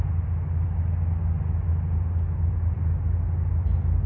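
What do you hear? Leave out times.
Steady low rumble of highway traffic and vehicle engines, with an even hiss of road noise over it.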